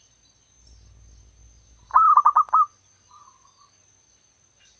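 Zebra dove (perkutut) cooing: a quick run of about five short, loud notes, each rising then falling, about two seconds in, followed by a fainter softer note.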